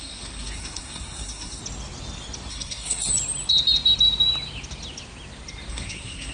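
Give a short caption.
Small songbirds singing in the background.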